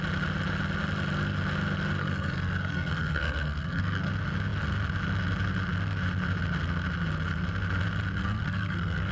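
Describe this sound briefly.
Quadcopter drone's motors and propellers buzzing steadily, heard from the GoPro camera mounted on it; the pitch shifts slightly a couple of times as the throttle changes.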